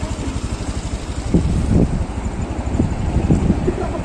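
Motorcycle engine idling steadily, with a few brief faint sounds over it around the middle.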